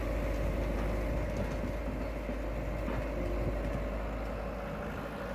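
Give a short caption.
Diesel engine of a Kato HD450SEV hydraulic excavator running steadily under load as it swings and dumps a bucket of soil, with a few faint knocks.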